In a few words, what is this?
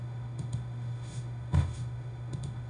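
mouse click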